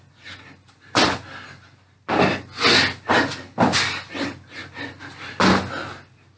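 Burpees: thumps of hands and feet landing on a floor, the sharpest about a second in and just before the six-second mark, with hard breaths between them.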